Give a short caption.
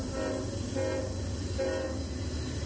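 Norfolk Southern diesel freight locomotives passing, their engines giving a steady deep rumble.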